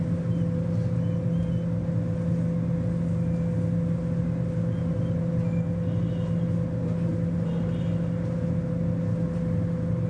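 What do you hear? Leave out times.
Tour boat's motor running steadily: a constant low hum with a fainter steady higher tone above it.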